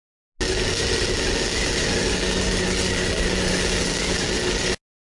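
A machine running steadily, a dense noisy whir with a faint hum. It cuts in abruptly about half a second in and cuts off just as suddenly before the end.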